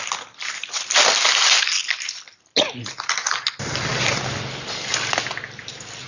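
Dry leaves and twigs crackling and rustling in irregular bursts. After a sharp click and a short gap, quieter faint rustles continue over a low steady hum from about three and a half seconds in.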